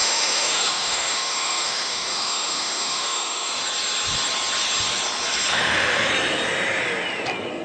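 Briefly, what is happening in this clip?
Handheld cordless vacuum cleaner running steadily on carpet with a motor whine.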